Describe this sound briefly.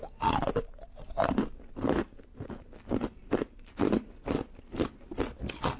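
Hard ice dusted with matcha powder being bitten and chewed close to the microphone.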